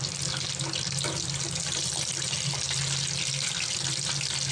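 Mutton kola urundai deep-frying in hot oil: a steady, dense sizzle with small crackles.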